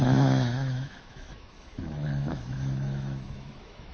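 A dog snoring in its sleep: two long, droning snores, the first louder and about a second long, the second starting about two seconds in. The dog is sleeping on its back, a position the owner says makes it snore.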